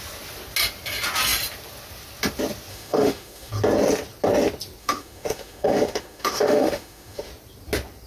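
Perforated metal spatula stirring and scraping around a metal kadai of hot water with onions and spices, clanking against the pan in a run of irregular strokes that start about half a second in and end with a sharp knock near the end.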